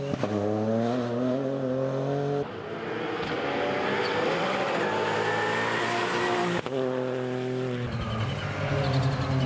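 Ford Fiesta rally car's engine revving hard under load as it passes, its pitch climbing and dropping between gears. The sound breaks off sharply twice, about two and a half and six and a half seconds in.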